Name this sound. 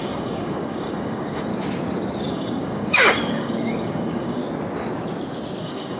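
jackdaw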